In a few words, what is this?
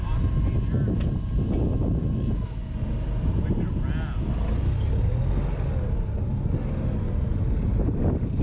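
forklift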